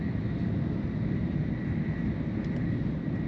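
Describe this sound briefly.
Steady low rumble of a Shinkansen bullet train running at speed, heard inside the passenger car, with a faint steady high whine over it and a few light clicks.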